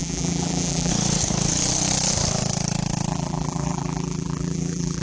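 Go-kart's small engine running steadily, with a brief hiss about two seconds in.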